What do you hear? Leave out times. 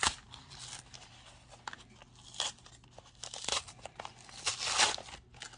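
Cardboard packaging of a trading-card mystery box being torn open and handled: irregular crinkling, tearing and crunching.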